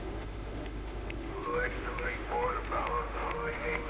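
Steady low bass of a techno DJ set in a club, with a voice coming in over it about one and a half seconds in.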